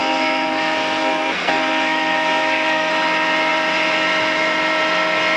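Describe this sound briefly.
A horn sounds a sustained chord of several notes, held steadily.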